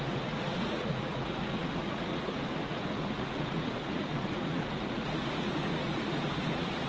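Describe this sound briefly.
Small stream rushing steadily over rocks in a shallow cascade, an even unbroken wash of water noise.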